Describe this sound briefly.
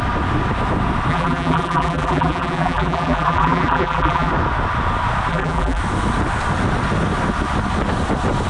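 Wind noise on the microphone of a camera riding with a road bicycle at race speed: steady, loud and rumbling, with a steady whining hum above it.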